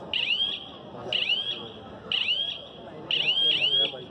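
A high-pitched chirping sound repeating about once a second, each chirp made of a few quick rising sweeps, over a murmur of crowd voices.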